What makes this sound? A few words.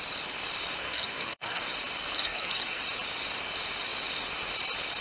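cricket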